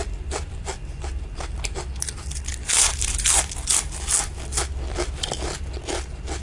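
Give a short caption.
A crisp chip being bitten and chewed close to the microphone. Sharp crunches come in three main bursts of several each, with quieter chewing crackle between them.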